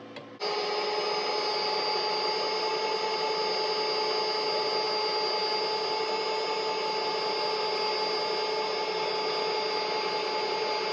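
Electric stand mixer running steadily, whisking cake batter in a stainless steel bowl, with an even motor whine. It starts suddenly about half a second in.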